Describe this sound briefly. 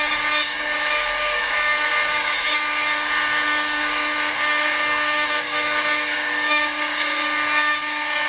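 Spindles of a multi-head 4-axis CNC wood router running with a steady whine of several held tones while the cutters carve wooden blanks on the rotary axis, over a constant rough cutting noise.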